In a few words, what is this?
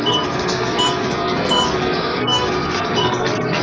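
patient monitor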